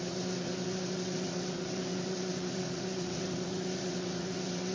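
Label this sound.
shop machinery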